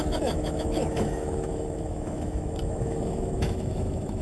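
A fishing boat's engine running steadily, a constant low hum with a steady drone. A few short clicks sound in the first second and once more later.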